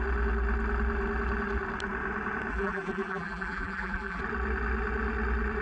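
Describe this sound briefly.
Vehicle engine running steadily while driving on a snowy gravel road, with a constant low rumble underneath.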